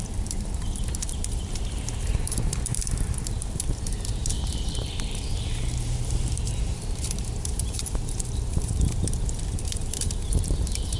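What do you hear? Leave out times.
Campfire crackling: irregular sharp pops and snaps of burning wood over a low, steady rumble.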